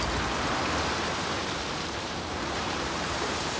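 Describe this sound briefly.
Crushed-stone railway ballast sliding and pouring out of a tipped dump-truck bed.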